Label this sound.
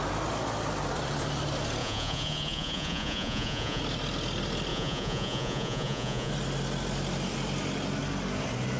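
truck engine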